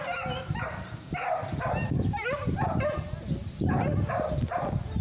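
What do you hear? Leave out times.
A pack of hunting dogs yelping and barking over one another in a continuous excited chorus of short, pitch-bending calls.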